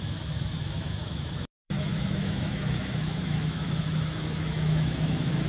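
Steady low hum of a running motor vehicle over a constant background hiss. The sound drops out for a moment just before one and a half seconds in.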